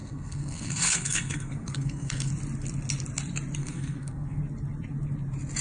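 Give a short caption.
Knife blade cutting into bar soap: scraping strokes and crisp crackling as scored soap breaks off in small cubes and shavings, over a steady low hum.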